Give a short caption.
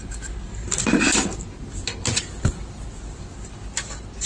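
Clear stamps and their plastic carrier sheet handled on the craft mat.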